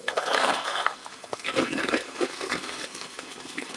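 Diced onion and elephant garlic sizzling in hot oil in a frying pan, stirred with a wooden spoon that clicks and knocks against the pan. A louder rustling rush comes in the first second, with a plastic bag of vermicelli noodles handled over the pan.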